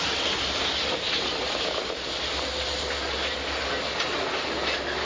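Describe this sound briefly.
Pere Marquette 1225, a 2-8-4 Berkshire steam locomotive, working past with rapid exhaust chuffs and hissing steam around its cylinders.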